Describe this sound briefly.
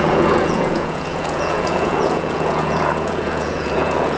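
A steady low mechanical drone over general outdoor background noise, with faint high chirps here and there.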